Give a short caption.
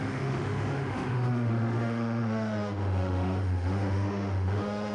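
Folkrace car's engine heard from inside the stripped cabin, revving hard under racing load, its pitch climbing and dropping back several times as the driver accelerates, lifts and shifts.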